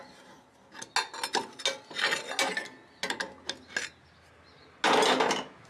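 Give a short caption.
Steel adjustable wrench clinking on the large pulley nut of a Huskee LT4200 riding mower as the nut is worked loose: a quick run of sharp metal clinks.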